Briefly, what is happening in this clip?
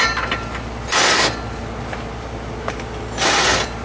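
Hand work on a car's exhaust system: scattered metal clinks and knocks with several short scraping and rubbing sounds as parts and tools are handled.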